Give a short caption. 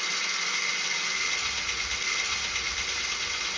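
Motor and gear train of a Meccano railway crane model running steadily, a whirring with a high whine, winding in the hoist rope as the hook is raised.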